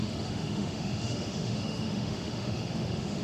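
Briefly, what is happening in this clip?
Power plant running: a steady industrial roar with a few faint, constant high whines over it.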